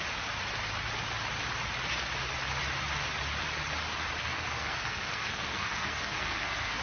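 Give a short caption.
Steady rain falling on wet ground and vegetation: an even hiss with occasional faint drop ticks and a low rumble underneath.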